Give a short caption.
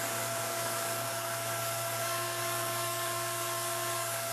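RF45-type benchtop CNC milling machine running, its spindle and drives whining steadily while cutting a small metal part.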